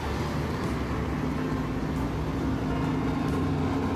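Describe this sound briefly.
Road traffic: a Jeep SUV moving slowly past close by and a city bus driving by on the street.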